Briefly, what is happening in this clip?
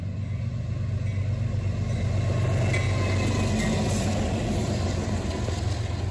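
A CSX freight led by a GE ES40DC sounds its multi-chime air horn for the crossing.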